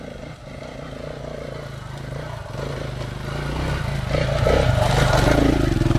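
Dirt bike engine pulling up a steep rocky climb, growing steadily louder as it comes nearer. It is loudest and roughest in the last two seconds.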